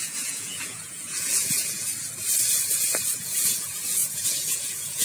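Rustling and crackling of someone walking through ferns, grass and dry fallen palm fronds. It is faint at first and grows louder about a second in, with an irregular run of crisp crackles over a steady high hiss.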